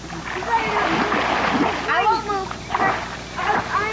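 Splashing of pool water as a child swims across, with a few short calls from voices over it about two and three seconds in.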